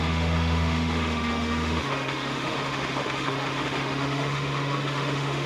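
Water running over rocks in a stream bed, a steady rushing with a low hum underneath that shifts pitch about two seconds in.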